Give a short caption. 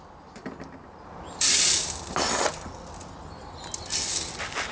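Coarse sand aggregate poured from a scoop into the top of a stack of metal test sieves.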